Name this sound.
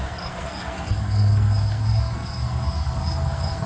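insect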